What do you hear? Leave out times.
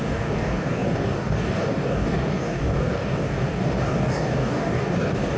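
Staten Island Railway R211S subway car running between stations, heard from inside: a steady rumble of wheels on rail and running gear.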